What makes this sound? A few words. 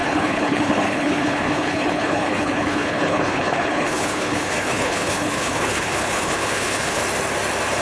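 machinery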